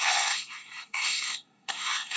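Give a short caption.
Jaguar calling.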